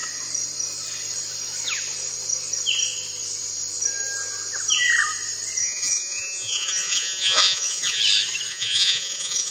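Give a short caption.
Ambience of birds and insects: a steady high insect trill throughout.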